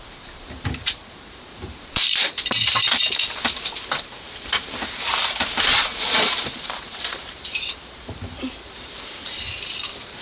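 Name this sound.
air pistol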